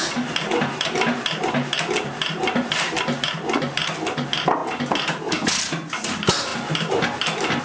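Root & Vandervoort hoist engine running with a rapid, somewhat uneven clatter of knocks, several a second, after years out of service.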